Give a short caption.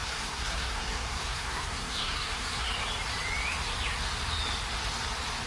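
Forest ambience: a steady hiss over a low rumble.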